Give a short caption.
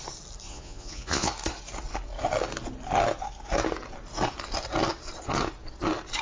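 Close-up biting and chewing of hard ice coated in matcha green tea powder: a continuous run of crisp cracking crunches as the ice breaks between the teeth.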